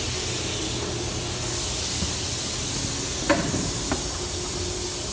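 Steady hiss of background noise around a powered-up machining center, with two light clicks about half a second apart a little past halfway.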